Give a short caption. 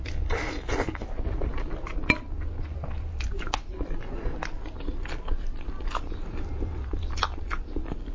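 Close-miked eating of spicy Buldak stir-fried noodles: noodles slurped and chewed, with many short, sharp, wet mouth clicks and smacks over a steady low hum.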